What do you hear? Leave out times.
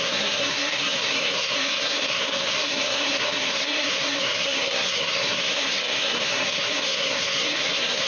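Light-sport aircraft engine running at idle under a loud rush of airflow as the plane glides in on final approach with full flaps.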